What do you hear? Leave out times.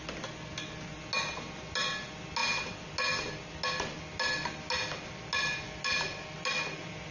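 A metal fork crushing boiled potatoes in an aluminium saucepan.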